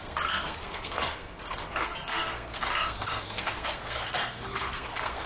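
Metal utensils clinking and clattering against steel bowls and pots in a busy noodle-stall kitchen, in quick irregular strikes, two or three a second, each with a short metallic ring.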